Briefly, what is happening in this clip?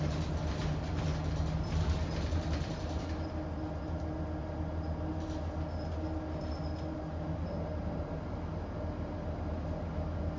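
Scania DC9 nine-litre six-cylinder diesel engine of a Scania K94UB bus running under way, heard on board, with scattered rattles.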